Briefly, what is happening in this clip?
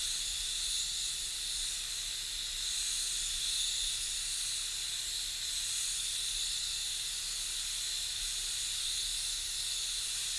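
Gravity-feed HVLP spray gun hissing steadily as compressed air atomizes clear coat onto a car panel.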